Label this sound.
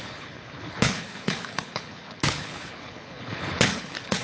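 fireworks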